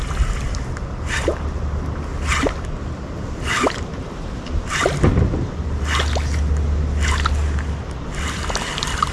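A topwater lure being worked across a pond: a short watery splash about once a second, over a low wind rumble.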